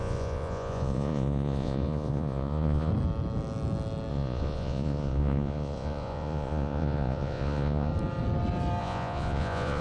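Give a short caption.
Engine and propeller of a giant-scale radio-controlled Fokker D.VII biplane model, droning steadily in flight.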